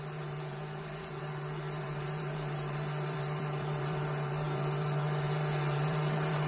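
Pulsed TIG welding arc on copper at 115 amps: a steady buzz over a hiss, slowly growing louder. The copper is slow to melt into a weld pool.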